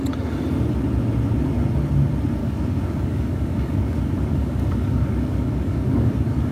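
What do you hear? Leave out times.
Steady low rumble of a parked car's engine idling, heard from inside the cabin.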